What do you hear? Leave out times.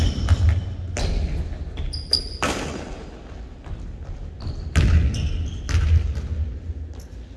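Basketball bouncing on a hardwood gym floor in clusters of dribbles, ringing in a large hall, with short high-pitched sneaker squeaks on the floor between them.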